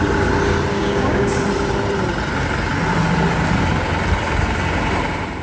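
Street traffic: a heavy road vehicle running past, a steady engine noise with faint humming tones, fading out near the end.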